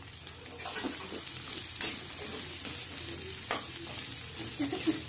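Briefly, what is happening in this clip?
Diced potatoes and cut green beans sizzling in hot oil in a kadhai, a steady frying hiss. Now and then a steel ladle stirring against the pan makes sharp clinks and scrapes.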